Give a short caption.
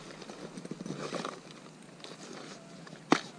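Rustling as a clear plastic tackle box is handled at a float tube's side pouch.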